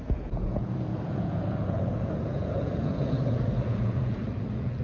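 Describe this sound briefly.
City street traffic: cars and trucks passing with engine and tyre noise.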